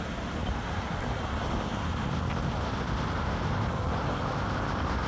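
Steady outdoor background rumble with wind noise on the microphone, growing slowly louder.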